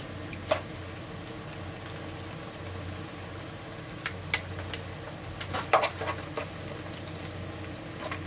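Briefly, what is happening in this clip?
Tongs stirring and turning vegetables in a simmering cream sauce in a frying pan, with irregular taps and scrapes against the pan over a steady sizzle. A steady low hum runs underneath.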